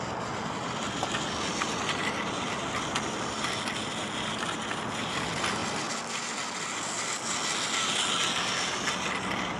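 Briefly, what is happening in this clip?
Battery-powered Plarail Spider-Man toy train running on its plastic track: a steady mechanical whirr from its motor and gears, with faint clicks, swelling and easing as the train comes and goes.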